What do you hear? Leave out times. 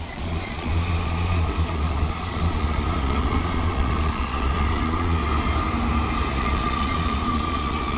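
A loaded steel-coil freight train rolls past on a curve with a low rumble, its wheel flanges squealing in steady high tones.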